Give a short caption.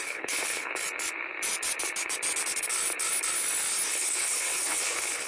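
Steady radio-like static, with louder bursts of hiss and scattered sharp clicks.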